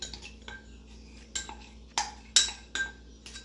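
Kitchen utensils and dishes clinking and knocking against one another: about a dozen irregular light strikes, a few of them ringing briefly.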